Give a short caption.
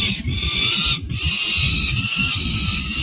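Peregrine falcon chicks begging for food.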